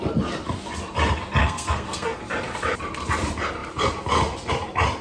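Australian shepherd panting in quick, uneven breaths while playing.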